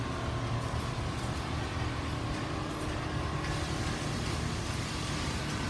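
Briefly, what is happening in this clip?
Steady mechanical drone of many quilting machines running together on a factory floor, with a low hum underneath.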